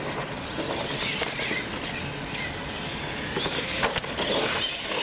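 Two R/C monster trucks racing side by side on concrete: motors and drivetrains whining under full throttle, tires scrubbing, and a few knocks about four seconds in as the trucks bounce over the ramps.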